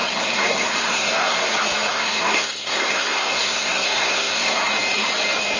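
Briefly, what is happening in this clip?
Handheld electric dust blower, the kind used to blow dust out of computers, running steadily and blowing leftover wash water out of a wet car engine bay.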